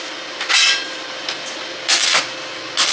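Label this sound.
scraping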